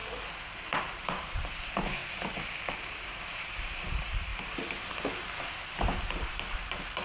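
Ground beef, onion and carrot sizzling in a hot frying pan, with a wooden spoon scraping and tapping against the pan now and then as the mince is broken up and stirred.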